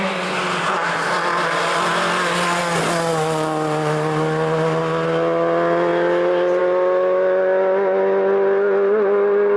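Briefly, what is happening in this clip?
Lada VFTS rally car's engine revving hard, its pitch dropping and climbing again and again as it brakes, changes gear and accelerates through tight corners, with some tyre squeal.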